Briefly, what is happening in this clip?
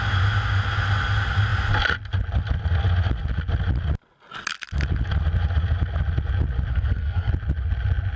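A small fixed-wing drone's engine and propeller whine heard from the aircraft itself, over heavy wind rumble on the onboard microphone during a landing approach.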